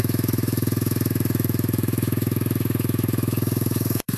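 A 125cc Chinese single-cylinder four-stroke quad engine idling steadily, just after being fitted. The sound breaks off in a brief gap near the end.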